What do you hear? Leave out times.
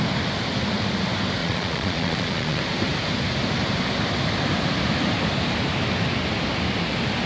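Steady rush of a fast-flowing stream or small waterfall, an even unbroken hiss.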